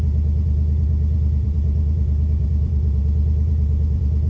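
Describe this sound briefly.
The engine of a 2019-or-later Ram 1500 pickup idling steadily, with a low rumble.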